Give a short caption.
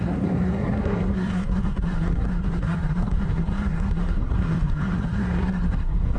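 Snowmobile engine running at a steady pitch during the ride, with wind rushing over the microphone.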